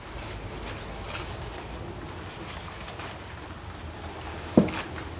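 Hands and tools working on a chainsaw on a bench: faint rustles and light ticks over a steady low hum, then one sharp knock about four and a half seconds in.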